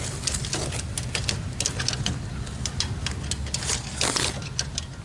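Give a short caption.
Wind buffeting the microphone in a steady low rumble with crackling gusts.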